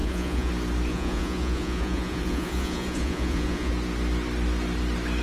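Electric stand fan running: a steady hum over an even hiss.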